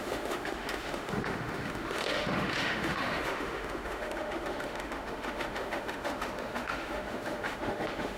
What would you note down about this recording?
skater auf der koelner domplatte, project: social ambiences/ listen to the people - in & outdoor nearfield recordings